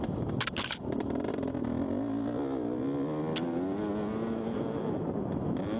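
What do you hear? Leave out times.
Off-road enduro motorcycle engine heard from on board, its pitch rising and falling repeatedly as the rider works the throttle over a rough dirt trail.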